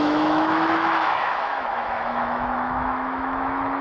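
Porsche 911 (992) Carrera S twin-turbocharged 3.0-litre flat-six accelerating away after passing close by. The engine note climbs, drops once about two seconds in at an upshift of the seven-speed manual gearbox, then climbs again as it fades into the distance.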